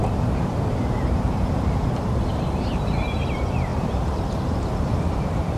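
Outdoor ambience: a steady low rumble with a few short bird chirps about halfway through.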